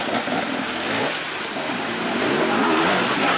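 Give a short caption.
Off-road enduro motorcycle engines revving on and off, the pitch rising and falling with the throttle.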